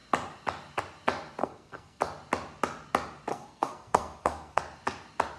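Cupped-hand percussion on the ribs: a steady run of slaps, about three a second.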